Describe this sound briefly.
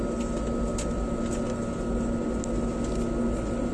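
Cabin noise of an Airbus A320neo taxiing onto the runway and lining up, its engines at low power.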